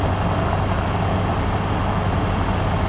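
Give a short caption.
The Diamond Katana DV20's four-cylinder Rotax 912 engine and propeller running steadily at low power while taxiing, heard from inside the cockpit.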